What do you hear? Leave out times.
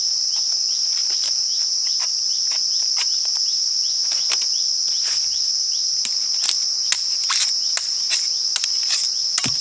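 Machete blade chopping and slicing into bamboo shoots.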